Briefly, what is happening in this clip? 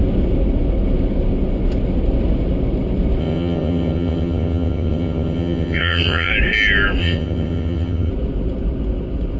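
Car engine and tyre-road noise heard from inside the cabin while driving.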